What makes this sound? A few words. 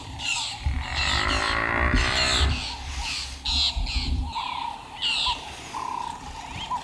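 animal call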